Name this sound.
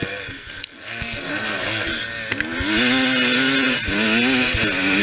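dirt bike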